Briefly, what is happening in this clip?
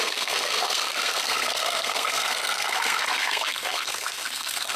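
A steel shovel scrapes and strikes a concrete floor in rapid, repeated strokes as sand and cement are mixed dry for mortar.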